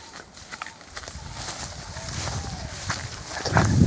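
Footsteps through dry forest undergrowth, with twigs and leaf litter snapping and crackling underfoot in an irregular run of clicks, and a low rustling rumble building toward the end.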